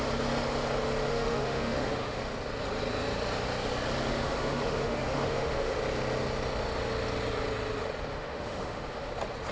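BMW G 310 GS's single-cylinder engine running at low city speed, with road and wind noise on the bike's microphone. The engine note eases off about seven and a half seconds in.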